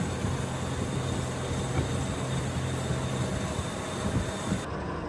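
Steady mechanical running noise of workshop machinery with a low hum, plus a few faint knocks of metal differential-case parts being handled. The hum stops about five seconds in.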